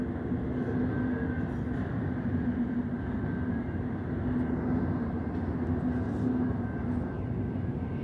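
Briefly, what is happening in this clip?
Double-stack intermodal freight train rolling past: a steady rumble of wagon wheels on the rails, with a steady low hum running through it.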